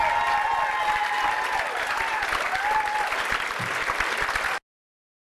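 Audience applauding, with a few voices calling out over the clapping; the sound cuts off suddenly about a second before the end.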